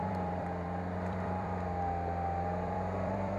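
Off-road 4x4 engine held at steady, fairly high revs while working in deep mud, with a thin whine above the engine note.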